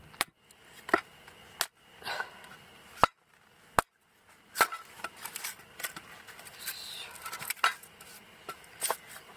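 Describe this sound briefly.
Small hatchet splitting firewood into kindling.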